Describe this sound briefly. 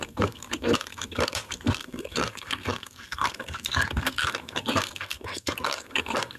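Close-miked chewing of a mouthful of raw warty sea squirt.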